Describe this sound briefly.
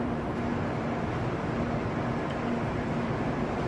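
Steady hum and rumble of a shinkansen station platform.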